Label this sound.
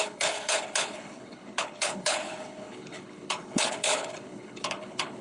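hammer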